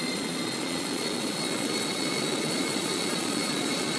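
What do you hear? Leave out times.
Jet airliner cabin noise from a window seat over the wing: a steady rush of engine and airflow noise with a high engine whine on top.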